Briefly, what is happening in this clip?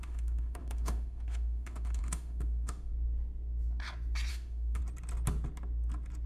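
Plastic keycaps being pressed back onto the Cherry MX Red switch stems of a Das Keyboard mechanical keyboard: irregular clicks and clacks, with short scraping rustles, over a steady low hum.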